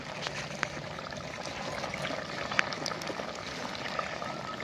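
A pot of mutton simmering over a wood fire: a steady, low bubbling hiss with scattered faint clicks and crackles, and a light knock right at the start.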